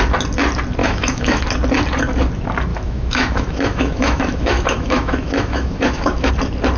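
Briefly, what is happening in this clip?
Close-miked eating of jjajangmyeon (wheat noodles in black bean sauce): wet chewing with rapid mouth clicks and smacks.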